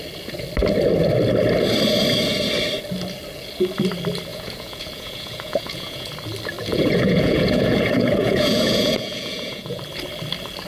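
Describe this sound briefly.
Scuba diver breathing through a regulator underwater.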